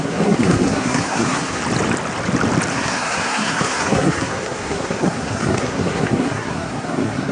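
Wind buffeting the microphone in uneven gusts, over a low wash of shallow water lapping across wet sand.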